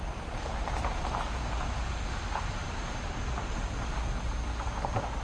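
A vehicle driving slowly over a gravel driveway: a steady low rumble from the engine and tyres, with scattered small ticks of gravel under the wheels.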